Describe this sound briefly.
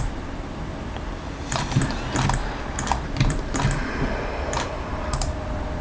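Computer keyboard keys and mouse buttons clicking, in scattered, irregular presses.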